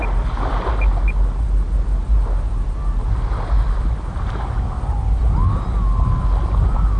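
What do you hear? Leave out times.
Wind buffeting the microphone.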